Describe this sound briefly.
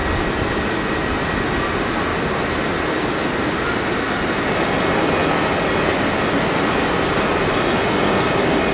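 Boeing 747-8F's four GEnx turbofan engines running at low taxi thrust as the freighter lines up on the runway: a steady distant rumble and hiss that grows slightly louder as the jet turns toward the listener.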